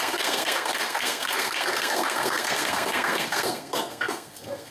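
A small group of people clapping their hands in applause, dying away about four seconds in.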